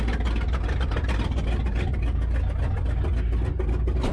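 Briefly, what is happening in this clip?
1968 Dodge Charger R/T's V8 engine idling steadily on its newly installed Demon carburetor.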